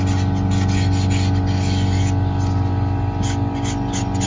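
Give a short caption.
Sharpie permanent marker drawing a line on a cardboard template, a series of short scratchy strokes, over a steady low hum.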